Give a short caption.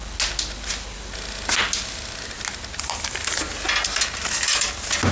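Handling noise.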